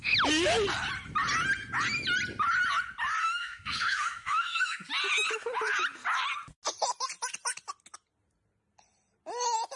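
A dog yelping and whining in repeated high cries for about seven seconds. After a short near-silent gap, a baby laughs near the end.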